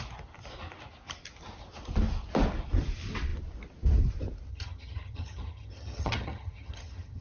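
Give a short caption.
Small tools and laptop parts being handled on a wooden tabletop: scattered light clicks with a few dull knocks.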